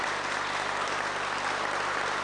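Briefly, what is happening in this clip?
Audience applauding: many people clapping in a steady, dense patter.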